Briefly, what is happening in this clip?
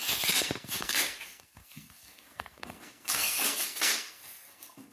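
Cardboard box and packing tape being torn and ripped open in repeated rough bursts.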